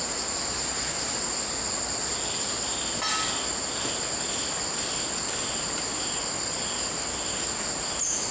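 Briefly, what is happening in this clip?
Steady high-pitched drone of insects, with a few faint knocks.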